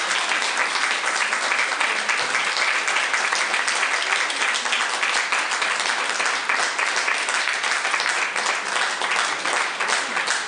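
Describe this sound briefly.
Concert audience applauding.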